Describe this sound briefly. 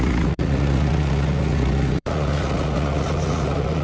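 Gasoline engine of a walk-behind stump grinder running steadily at high speed while its cutter wheel grinds into a tree stump, with a few brief breaks.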